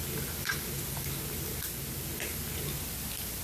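A few light, sharp clicks of a plastic blush compact being handled and its lid clasp worked open, the first about a second in the loudest, over a low steady hum.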